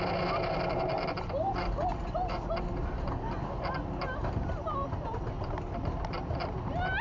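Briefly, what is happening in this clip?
Steady mechanical hum with a constant tone from a mechanical bull ride's machinery, with voices in the background.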